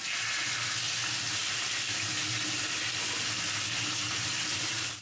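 Kitchen tap running a steady stream onto lettuce leaves in a plastic salad-spinner basket over a stainless steel sink, the leaves being rinsed; the water starts just after the beginning and cuts off abruptly near the end.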